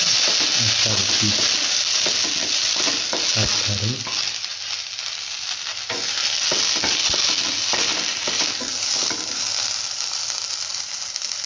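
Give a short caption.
Sliced shallots sizzling in hot oil in a metal frying pan, with a spatula scraping and tapping the pan as they are stirred and sautéed. The sizzle starts suddenly as the shallots go in.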